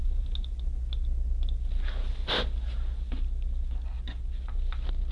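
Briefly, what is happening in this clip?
Close-up handling noises of fine wires being twisted and soldered: scattered light clicks and crackles.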